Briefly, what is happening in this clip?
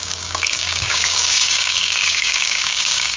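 Tilapia steaks sizzling and crackling as they fry in oil in a nonstick frying pan, with a few sharp clicks as the pieces are turned over with a fork.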